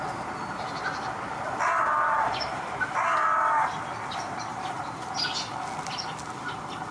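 Hooded crow cawing twice, two harsh drawn-out caws about a second apart, a little after one and a half seconds in.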